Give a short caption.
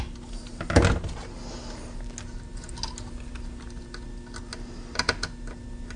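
Small clicks and taps of hand tools, pliers and side cutters, and wire leads being worked on a speaker crossover board.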